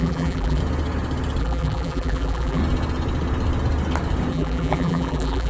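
A steady low engine drone running evenly, with a few faint ticks in the second half.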